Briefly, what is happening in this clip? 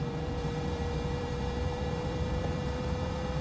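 Steady low background hum from a running computer, with a faint thin whine that rises slowly in pitch throughout.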